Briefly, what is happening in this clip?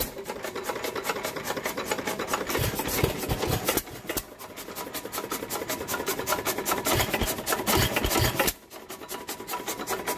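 Early-1900s hit-and-miss engine running, a fast, steady mechanical clatter from its crank and valve gear, with a few brief sudden dips in loudness.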